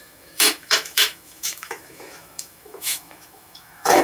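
Plastic sour-cream tub being handled: a few sharp clicks and knocks about half a second in, faint small ticks, then a longer crackle near the end as the tub is worked open.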